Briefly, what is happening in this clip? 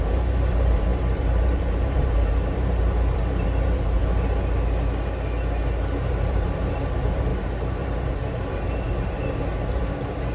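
Steady low rumble with a constant faint hum, broken by a few faint clicks.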